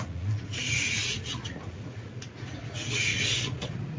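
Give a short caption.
Hand vegetable peeler scraping the skin off a raw carrot.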